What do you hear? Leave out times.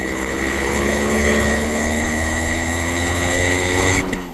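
Motorcycle engine revved hard in four sharp blips.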